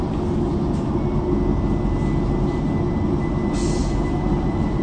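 Bombardier Class 378 electric multiple unit running, heard from inside the carriage with a contact microphone picking up the traction motors: a steady low rumble. A thin steady tone joins about a second in, and there is a brief high hiss near the end.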